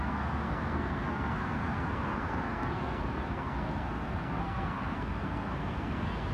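Steady hum of road traffic: an even wash of passing cars with no single vehicle standing out.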